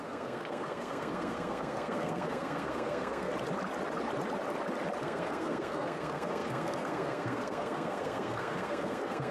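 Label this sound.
stream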